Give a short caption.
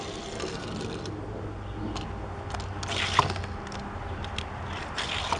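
Die-cast Hot Wheels 1955 Chevrolet Bel Air rolling on a wooden tabletop and along an orange plastic track. It makes a light rolling scrape.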